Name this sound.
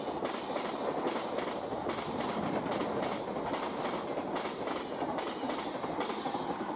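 train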